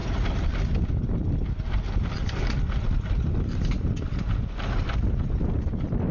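Several antique stationary flywheel gas engines running together: a dense, irregular beat of exhaust pops and mechanical knocks over a low thumping.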